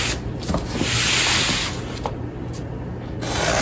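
Large cardboard shipping box being pushed and slid across a rug: a soft scraping with a couple of light knocks, easing off past halfway and picking up again near the end.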